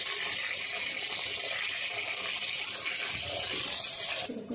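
Eggplant slices sizzling as they shallow-fry in hot oil in a steel wok, a steady hiss that cuts off suddenly near the end.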